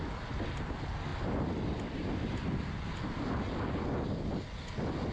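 Wind buffeting the microphone at riding speed, about 35 to 37 km/h: a loud, steady rumbling rush that swells and dips without a break.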